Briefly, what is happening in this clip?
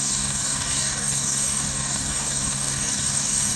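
Helicopter running on the ground with its rotor turning, a steady high whine over a low, even drone.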